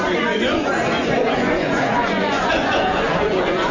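Many people talking at once: steady, overlapping, indistinct conversation of an audience mingling during a break.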